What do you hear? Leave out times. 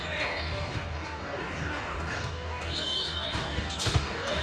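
Echoing indoor sports-hall sound during volleyball play.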